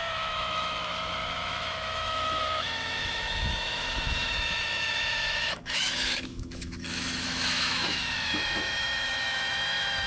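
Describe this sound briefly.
Battery-powered tool's electric motor whining in two long runs.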